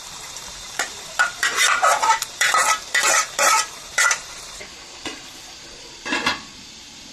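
Metal spoon scraping and clinking against a metal bowl, a quick run of ringing scrapes and taps as grated tomato is spooned out. Near the end, a single softer clank as a metal lid goes onto the pan.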